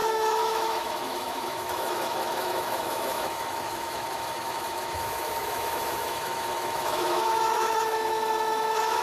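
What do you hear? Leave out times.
Bridgeport milling machine running with a Procunier tapping head, tapping 3/8-inch holes in 5/8-inch aluminum plate: a steady whine throughout.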